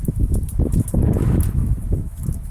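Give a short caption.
Low, gusting rumble on the microphone that rises and falls irregularly, with a few faint clicks.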